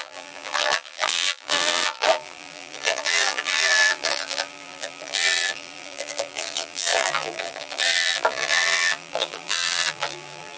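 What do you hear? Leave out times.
Pneumatic air hammer with a chisel bit cutting through rusty sheet steel over a car's rear frame rail, in many short bursts.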